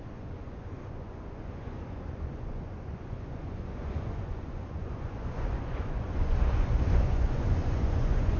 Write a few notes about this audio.
La mer est souvent agité au phare de Ploumanac'h. Les vagues sont assourdissantes. At the Ploumanach lighthouse pretty wild waves crush into the rocks. Getting closer is dangerous. /Oktava mk012 ORTF & SD mixpre & Zoom h4n